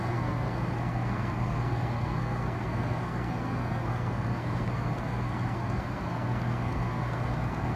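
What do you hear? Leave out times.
Aquarium pump running: a steady low hum with an even hiss over it.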